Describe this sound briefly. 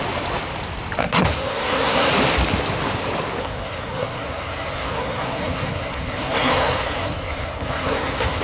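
Wind and sea water washing around a boat on open ocean.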